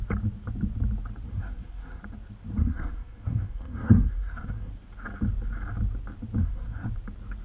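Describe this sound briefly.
Small waves lapping and knocking irregularly against a plastic kayak hull and its outrigger float, over a low uneven rumble.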